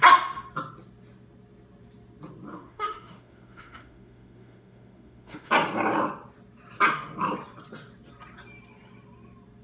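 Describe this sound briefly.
Seven-week-old puppy barking at a Nylabone chew bone on the floor.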